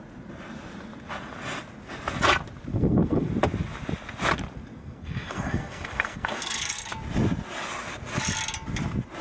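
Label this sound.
ratchet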